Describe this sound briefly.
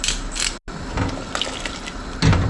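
Pepper mill being twisted over the pot.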